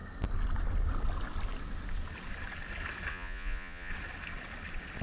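Kayak paddle working through calm river water, with wind rumbling on the microphone and a soft rush of rapids in the background. A much louder rush of water comes in abruptly near the end.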